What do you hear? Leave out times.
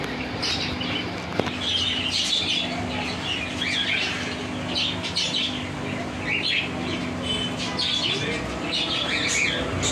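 Small birds chirping and squawking in quick, irregular calls, over a steady low hum.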